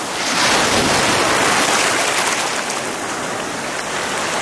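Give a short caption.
Ocean surf washing onto a beach.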